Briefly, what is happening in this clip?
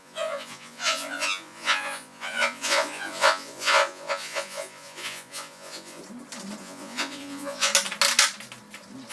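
Wooden parts and hardware of a homemade pine folding table knocking and clicking, over and over at an irregular pace, as it is handled, folded and put together.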